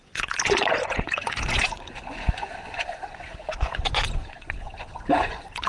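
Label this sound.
splash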